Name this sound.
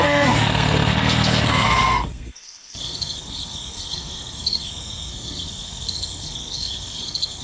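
birds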